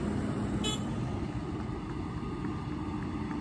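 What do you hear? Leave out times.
A line of tractors driving past one after another, their diesel engines running steadily.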